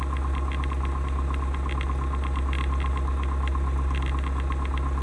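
Light aircraft's piston engine and propeller idling steadily at about 1,000 RPM, heard inside the cabin, with the throttle brought back after the run-up checks.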